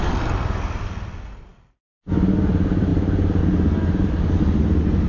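Honda motor scooter engine idling steadily. The sound fades out around one and a half seconds in, drops out completely for a moment, then returns at the same steady idle.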